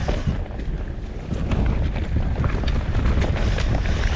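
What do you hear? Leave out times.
Mountain bike ridden fast down a dirt trail: a steady rush of wind on the microphone over the rumble of tyres on dirt, with frequent small rattles and knocks from the bike over rough ground.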